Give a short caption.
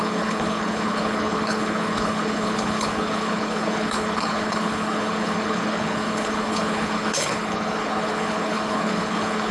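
Steady electrical hum with a few light metal clinks and taps over it.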